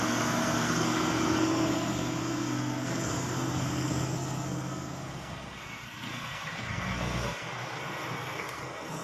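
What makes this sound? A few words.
truck engine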